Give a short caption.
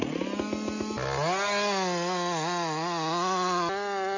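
Two-stroke chainsaw cutting into a cottonwood trunk, running at high revs with its pitch wavering up and down as the chain loads in the cut.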